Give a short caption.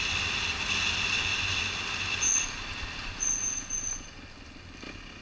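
Trials motorcycle engine running under the rider as the bike rolls down a gravel track.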